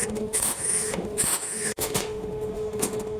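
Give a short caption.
MIG welder laying short tack welds on steel bicycle sprockets and chain: runs of brief crackling bursts in quick succession, over a steady hum.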